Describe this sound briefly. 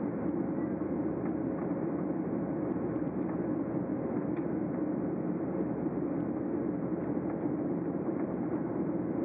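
Steady cabin noise of a Boeing 737-800 climbing out: the CFM56-7B engines and the rush of air over the fuselage, heard from a window seat, with a thin steady hum running through it.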